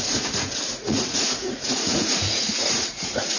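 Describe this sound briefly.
Tissue paper rustling and crinkling as a shoebox is unpacked, with many short crackles.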